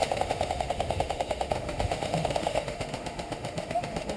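Airsoft electric gun firing on full auto: a rapid, even rattle, strong for about two and a half seconds and then fainter.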